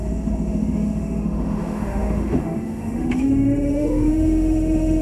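Engine running steadily, then revving up a little past halfway and holding at the higher speed, with a single sharp click just after the rev begins.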